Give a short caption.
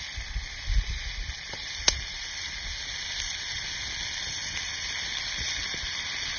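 Meat sizzling on a hot stone slab over a wood fire: a steady frying hiss dotted with sharp pops and crackles.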